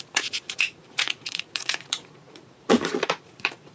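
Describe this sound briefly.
Hands washing rubbish in a sink: plastic bottles and Ziploc bags crinkle and crackle, and tin and aluminium cans clink against each other, in a string of short irregular bursts.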